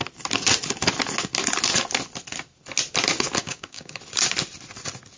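Shiny plastic blind bag crinkling in irregular crackles as it is handled and opened by hand.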